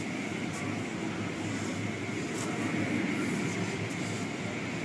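Automatic car wash machinery running with a steady noise and a faint, steady high tone.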